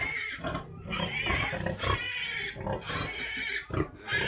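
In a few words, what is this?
pig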